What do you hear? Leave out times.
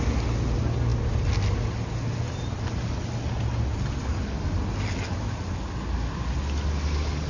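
Slow road traffic on a wet road.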